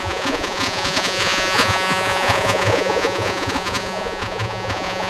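Outdoor traffic noise: a passing vehicle's road noise swells to its loudest about one and a half seconds in and slowly fades, over a steady low hum.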